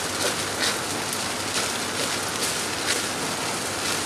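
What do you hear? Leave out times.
Fried rice sizzling in a steel wok over a gas burner as it is heated through: a steady hiss with scattered pops and crackles.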